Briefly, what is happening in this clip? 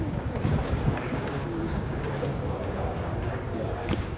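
Ballpark crowd chatter: indistinct voices of spectators and players over steady background noise.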